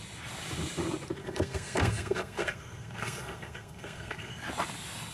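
Clicks and knocks of a VW Golf 5's plastic fuel pump access cover being unclipped and lifted off the floor pan, with handling rustle. A sharp knock about one and a half seconds in is the loudest.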